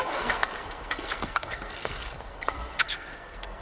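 Badminton rackets striking a shuttlecock in a fast rally: a string of sharp hits, roughly one every half second to a second, the first the loudest. Between them come brief squeaks of shoes on the court floor over a low crowd hum.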